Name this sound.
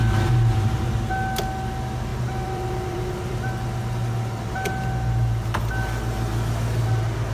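car engine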